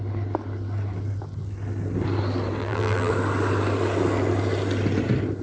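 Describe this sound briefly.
Hornby 00 gauge model of an LNER P2 steam locomotive running on track.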